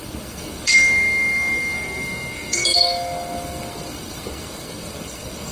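Two bell-like chime tones about two seconds apart, each struck suddenly and then ringing away. The second is louder and holds several pitches at once.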